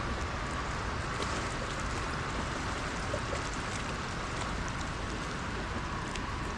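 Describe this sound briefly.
Steady rushing of fast, turbulent river water below a dam.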